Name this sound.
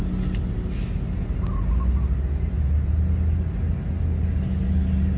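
rumble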